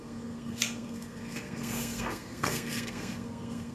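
Paper rustling as a notebook page is turned and pressed flat by hand: a few short rustles, about a second in and twice more past the halfway point, over a low steady hum.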